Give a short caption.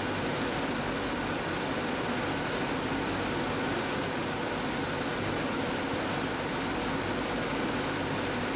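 Coil car mat production line machinery running: a steady, unchanging din of motors and blower fans with a constant high whine.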